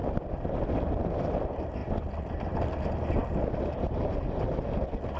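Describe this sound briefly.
Side-by-side UTV driving along a dirt road: its engine running steadily under way over a constant rumble of tyres and road.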